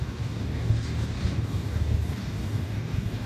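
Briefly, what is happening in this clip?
Florida East Coast Railway intermodal freight cars (double-stack container cars and trailer flats) rolling past at a crawl, about 7 mph.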